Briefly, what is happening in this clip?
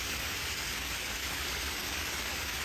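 A small terraced ribbon waterfall, about 10 m high, splashing down a rock face: a steady, even rush of falling water, brightest in the higher pitches, with a faint low rumble beneath.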